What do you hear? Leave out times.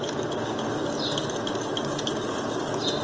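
Wire whisk beating eggs and powdered sugar by hand in a glass bowl: fast, continuous clicking and scraping of the whisk against the glass.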